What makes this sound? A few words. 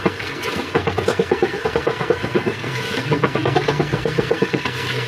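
spatula stirring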